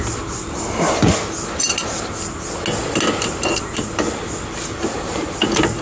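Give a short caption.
Socket ratchet clicking in short runs of quick clicks as it undoes the lower bolt on a rear brake caliper, with a spanner holding the guide pin from turning, and a few metal tool clinks.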